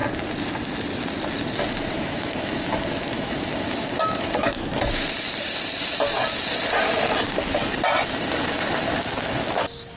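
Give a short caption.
Buttered, sugared French toast sizzling in a square aluminium mess tin over a low gas flame, with metal tongs clicking and scraping against the tin. The clicks come first.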